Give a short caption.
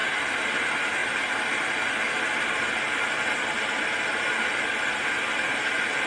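Gas brazing torch burning with a steady hiss as its flame heats the copper refrigerant tubing of an air conditioner.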